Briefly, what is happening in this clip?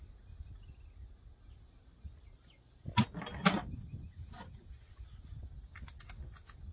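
Stiff clear plastic packaging of a set of drill bits being crinkled, bent and torn open by gloved hands, with a run of sharp snaps and cracks as the plastic gives, the loudest about a quarter of a minute in. A steady low rumble runs underneath.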